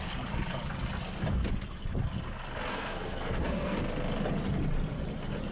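Wind buffeting the microphone and sea noise aboard a small fishing boat at sea: an uneven low rumble.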